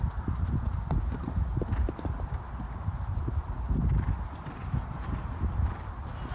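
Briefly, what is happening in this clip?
Hoofbeats of a horse cantering on soft arena dirt.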